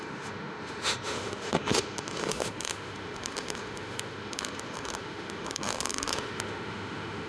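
Handling noise from the recording phone as a hand adjusts it: scattered clicks, knocks and rustles, the loudest knock about one and a half seconds in and a burst of scraping near six seconds.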